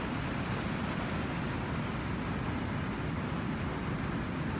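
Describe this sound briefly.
Muddy floodwater rushing and churning in heavy turbulence, pouring out from under the sluice gates of a canal headworks: a loud, steady, unbroken rush of water.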